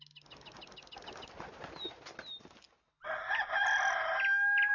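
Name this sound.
rooster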